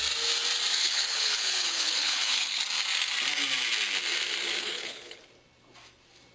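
Electric drill spinning a small engine's flywheel over to crank it on HHO gas: a loud whirr with a falling tone for about five seconds, then it stops.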